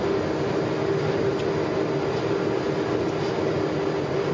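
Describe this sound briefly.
Ice-slurry pumping rig running steadily while pumping a very high ice fraction slurry: a constant loud mechanical hum with one strong mid-pitched tone and a faint high whine above it.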